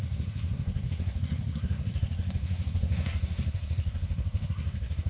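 An engine running steadily, a low, even chugging of about a dozen beats a second.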